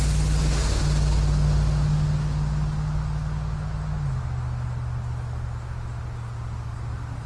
43737 Dorisa Ct
Backyard sounds consisting of crickets, birds, traffic and airplane.
MI, USA